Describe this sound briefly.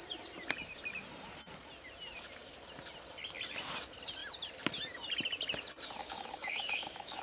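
Steady high-pitched insect chorus from the bush.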